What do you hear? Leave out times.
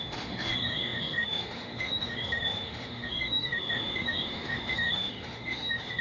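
Night chorus of shrill, steady chirping calls from small night creatures, with rapid short chirps over a continuous high trill.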